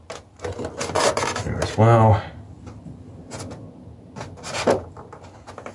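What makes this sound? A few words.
polystyrene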